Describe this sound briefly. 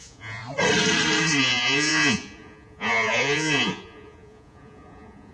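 Two deep, rough red deer rutting roars.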